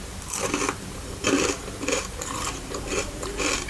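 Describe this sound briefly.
A person chewing and crunching fried fish, close to the microphone, with many small wet mouth clicks and crackles.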